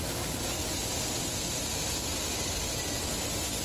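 Chicken sizzling on a grill: a steady hiss.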